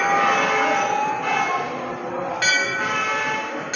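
Hanging metal temple bells struck by hand, about four strikes, each leaving a long ringing tone that overlaps the next.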